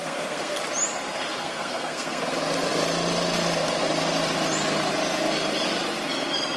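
Steady engine hum from a motor vehicle that swells louder about two seconds in and then eases off, over a steady outdoor noise bed, with a couple of faint high chirps.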